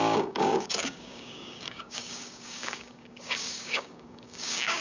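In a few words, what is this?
balloon inflator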